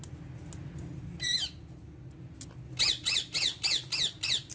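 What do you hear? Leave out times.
Indian ringneck parakeet squawking.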